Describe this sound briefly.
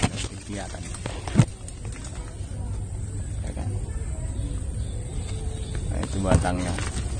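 Mango leaves and twigs rustling and brushing against a handheld phone as it is pushed in among the branches, giving many short scrapes and knocks. A steady high hiss runs underneath.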